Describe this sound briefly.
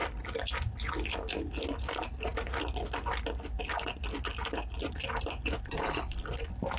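Close-miked wet, sticky eating sounds from sauce-coated carbo fire noodles.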